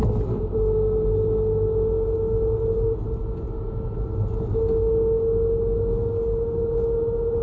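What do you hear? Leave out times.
Bus running at speed, heard from inside the cabin: low road and engine rumble with a steady drivetrain whine that climbs slowly in pitch, and a few bumps and rattles.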